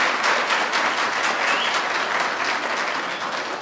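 Guests applauding, many hands clapping steadily, fading slightly towards the end.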